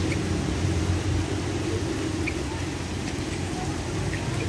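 Steady low rumble of street ambience, with a few faint ticks.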